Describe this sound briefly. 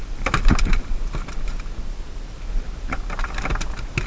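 Quick clicks and knocks of a landing net, with a freshly netted fluke in it, against a small boat's deck.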